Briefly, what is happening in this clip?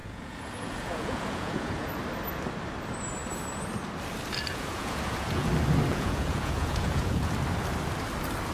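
Road traffic on a busy street.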